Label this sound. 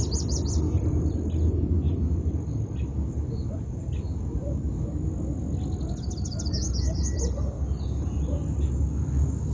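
bird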